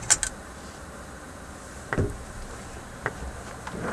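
Old AA batteries being pulled out of a plastic battery holder: a sharp click just after the start, a duller knock about two seconds in, and a faint tick a second later.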